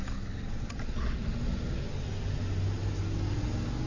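Motorcycle engine running under wet-road and wind noise, with a sharp knock about a second in and a steady engine hum over the last couple of seconds.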